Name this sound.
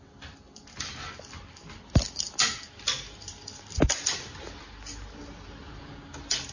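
cat toy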